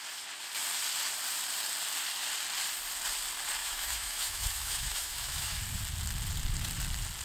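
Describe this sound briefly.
Yakisoba noodles with horumon (offal) sizzling in a frying pan while being turned with tongs.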